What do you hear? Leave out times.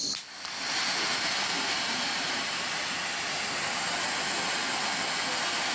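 Topex 44E106 mini butane torch.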